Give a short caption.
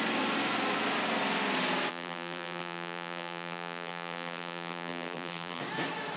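Scania pulling truck's diesel engine running flat out while dragging the weight-transfer sled, its pitch slowly sinking as the load builds.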